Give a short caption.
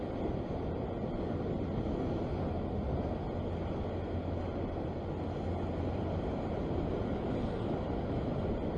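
Rough ocean surf washing and breaking against a rocky shore: a steady, unbroken rush of water, with wind buffeting the microphone as a low rumble underneath.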